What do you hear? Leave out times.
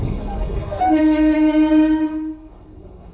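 Passenger train approaching along a station platform: a low rumble.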